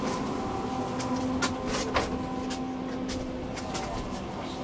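Tram in motion: a steady electric drive hum, with sharp clicks and knocks from the wheels running over the rails.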